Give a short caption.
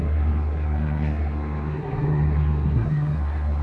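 Aircraft flying overhead: a steady low drone that swells and fades.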